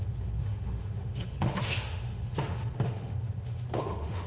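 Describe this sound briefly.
Tennis rally on a hard court.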